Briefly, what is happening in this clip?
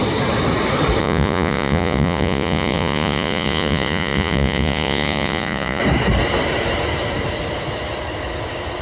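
ScotRail electric multiple-unit train running past the platform at speed.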